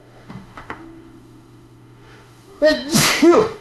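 A man sneezes once, loudly, about three seconds in, with a short voiced 'ah' intake just before the burst.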